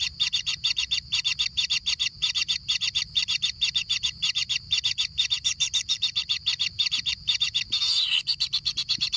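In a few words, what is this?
bird chicks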